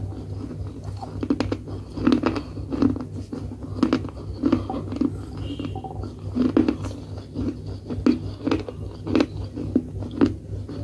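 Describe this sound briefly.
Close-miked crunching and chewing of pieces of a small clay pot.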